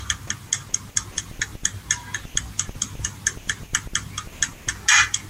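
Pencil point working on paper in quick short strokes: faint, rapid ticks and scratches, about seven a second, with one louder scratch about four and a half seconds in.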